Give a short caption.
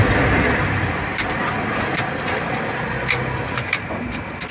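Scissors snipping through prawn shells.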